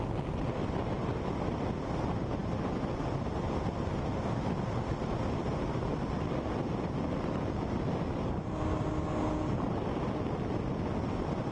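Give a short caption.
Honda CBR900RR FireBlade's inline-four engine running at road speed, mostly buried under heavy wind rush on the microphone.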